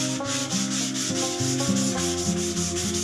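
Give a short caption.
Plywood panel being hand-sanded with a folded sheet of sandpaper.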